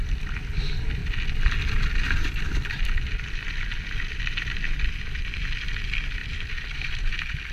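Mountain bike rolling fast down a snowy forest track: wind rushing over the bike-mounted microphone with a steady low rumble, and the hiss of tyres on snow.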